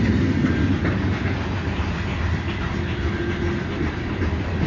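Freight cars of a mixed train (covered hoppers, boxcars and tank cars) rolling past on the rails: a steady rumble with the wheels clacking over rail joints.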